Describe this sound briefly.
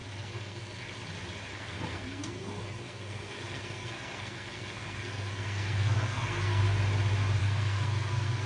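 Arçelik 8120 PMG front-loading washing machine on its rinse cycle: the drum turning wet laundry over a steady motor hum, with a hissing, water-like swish.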